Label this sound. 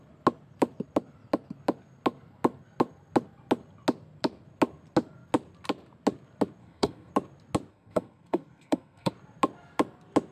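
stick tapping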